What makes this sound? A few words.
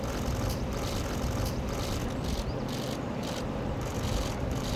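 river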